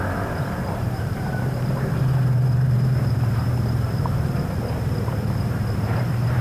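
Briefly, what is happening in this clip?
Outdoor ambience.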